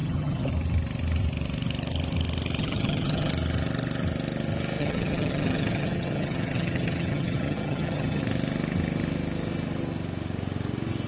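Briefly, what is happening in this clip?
Lister diesel engine of a Power Pony garden tractor running steadily.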